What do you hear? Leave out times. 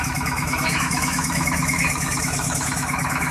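A fishing boat's engine running steadily, with a fast, even beat.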